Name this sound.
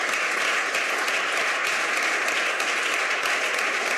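audience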